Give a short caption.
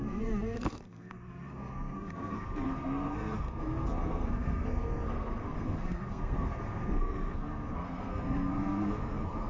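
Motocross dirt bike engine heard from the rider's own bike, revving hard and shifting, its pitch rising and falling again and again as the throttle opens and closes.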